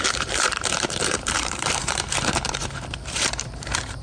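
The paper wrapper of a 1989 NBA Hoops basketball card pack being torn open and crinkled by hand. It makes a dense run of crackles and rips that thins out near the end.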